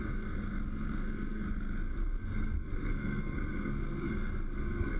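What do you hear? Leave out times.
Motorcycle engine and wind rush heard from a camera mounted on the bike.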